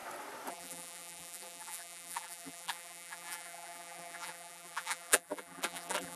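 Oil-pan drain plug being turned out by hand, giving small metallic clicks and ticks, with a sharp click about five seconds in as the plug comes free and the oil starts to drain.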